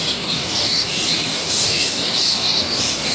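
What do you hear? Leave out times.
Small birds chirping: many short, high calls and quick slurred whistles, over a steady background hiss.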